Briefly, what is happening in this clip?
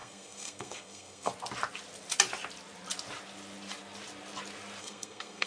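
Two wooden spoons tossing spaghetti in a creamy sauce in a nonstick frying pan: faint, scattered clicks of the spoons against the pan and soft wet squishing of the sauce, over a faint steady low hum.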